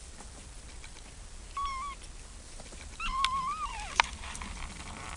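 Two faint, high-pitched mews from a two-week-old Siamese kitten: a short one about one and a half seconds in, then a longer wavering one about three seconds in that drops in pitch at its end. A small click follows just after.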